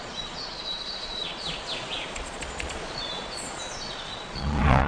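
Surf washing on a beach, a steady hiss, with birds chirping over it. Near the end a loud low whoosh swells up.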